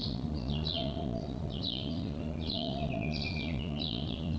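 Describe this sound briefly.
Birds chirping in the background.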